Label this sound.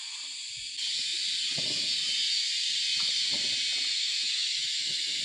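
forest ambience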